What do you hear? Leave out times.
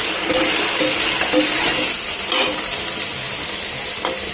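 Sliced onions frying in oil with a steady sizzle while a spatula stirs them. A few sharp clicks and knocks sound against the pan.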